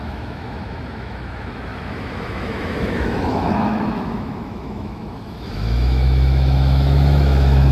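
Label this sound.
car engine, siren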